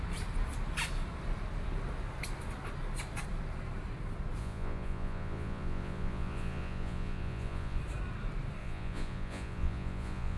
Zhongshan District, Taipei City - Entrance to the market
Entrance to the market, Traffic Sound, Being compiled and ready to break businessman, Binaural recordings, Zoom H4n+ Soundman OKM II
Taipei City, Zhongshan District, 台北漁市, 20 January, 14:42